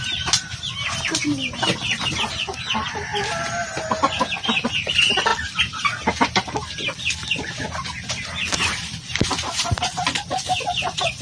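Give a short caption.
A flock of chickens clucking, with short calls scattered throughout.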